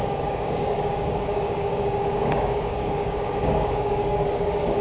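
Steady mechanical hum: an even drone holding one constant pitch.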